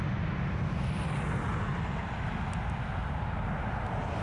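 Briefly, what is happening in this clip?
Airbus A319 jet engines at takeoff power during the takeoff roll.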